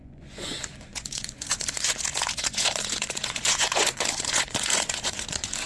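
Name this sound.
card pack wrapper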